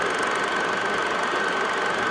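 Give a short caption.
8mm film projector running steadily: an even mechanical whir and clatter with a constant high whine.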